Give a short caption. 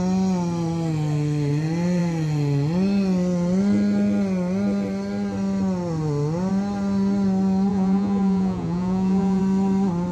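Chainsaw running continuously while cutting through the trunk of a dead tree.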